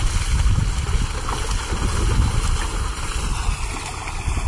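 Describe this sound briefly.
Muddy water sloshing and splashing as a pair of bulls drag a wooden plough through a flooded paddy field, over an uneven low rumble. It is loudest early on and eases off somewhat as the team moves away.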